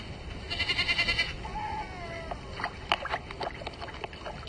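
Young wild goat bleating: a short, high, quavering bleat about a second in, then a lower call falling in pitch. After that come a few sharp clicks.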